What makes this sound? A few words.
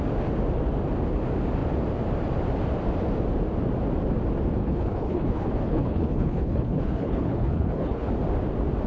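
wind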